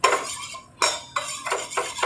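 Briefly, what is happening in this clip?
Steel spoon scraping and clinking against the inside of a small stainless-steel pot while stirring a sugar and lemon-juice syrup.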